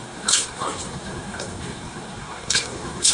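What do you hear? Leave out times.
Close-miked eating of chicken biryani by hand: irregular wet smacks and clicks of chewing, a dozen or so sharp ones.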